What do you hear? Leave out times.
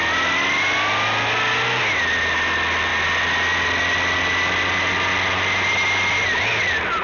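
Motorcycle engine heard from the riding bike.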